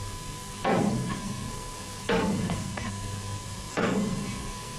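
Kitchen knife chopping chicken into pieces on a cutting board: three heavy chops about a second and a half apart, each with a smaller knock after it. A steady electrical hum with a thin high tone runs underneath.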